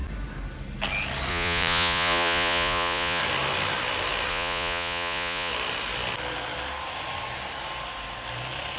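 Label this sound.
angle grinder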